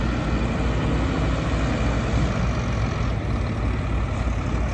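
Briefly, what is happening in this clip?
Mack LR front-load garbage truck engine running with a steady, heavy low rumble as the truck pulls away.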